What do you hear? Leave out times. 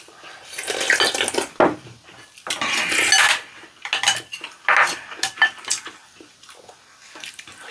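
Wooden spoons scraping and clinking against ceramic bowls and chopsticks tapping during a meal, in irregular clicks and scrapes with short noisy stretches between.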